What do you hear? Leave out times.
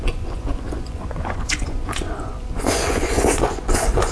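Close-up crunchy chewing and biting of a shredded green mango and salted cà xỉu salad: many short crisp crunches.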